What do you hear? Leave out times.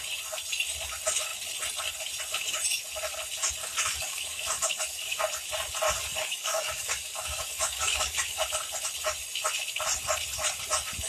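Small electric winch running with a rapid, irregular clatter from its gears and lifting chain. It is hauling a borewell motor and its pipe column up out of the well.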